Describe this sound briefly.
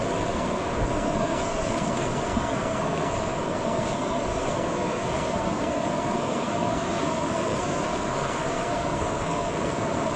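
Whitewater rapids rushing close around a kayak: a loud, steady, unbroken noise of churning river water.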